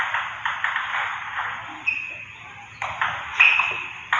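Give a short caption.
Table tennis ball striking the bats and bouncing on the table in a rally.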